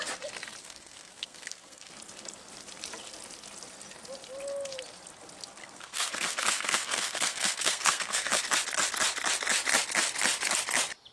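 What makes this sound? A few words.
rooster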